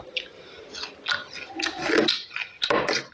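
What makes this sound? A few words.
spoon and plate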